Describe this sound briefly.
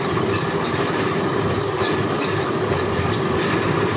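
Fabric checking machine running continuously, cloth feeding through its rollers, a steady mechanical rumble and rattle with light ticks here and there.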